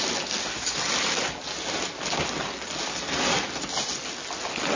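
Packaging of a compressed pillow crinkling and rustling as it is handled, with a couple of light taps.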